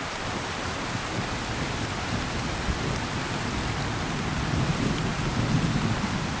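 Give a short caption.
Thunderstorm: steady rain throughout.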